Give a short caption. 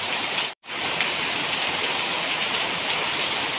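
Coconut-milk curry simmering in a pot, a steady bubbling hiss.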